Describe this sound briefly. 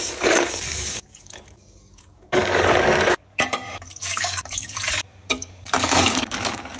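Kitchen sounds of soup cooking in short clips cut one after another, mostly liquid sloshing and bubbling in pots of broth.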